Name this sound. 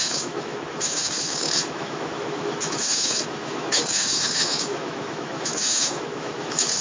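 MIG welder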